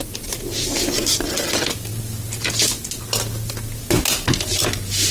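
Handling noise on a workbench: a run of clicks and knocks as small objects are put down and moved, the loudest a little under four seconds in, over a faint steady low hum. A hiss rises near the end.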